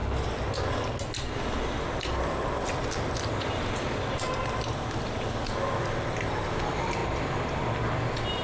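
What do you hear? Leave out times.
Close-up eating sounds: a person chewing and sucking on prawns eaten by hand.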